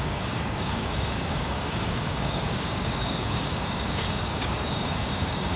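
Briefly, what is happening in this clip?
Steady, high insect chorus.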